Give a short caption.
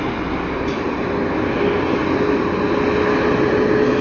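Semi-trucks passing on a highway.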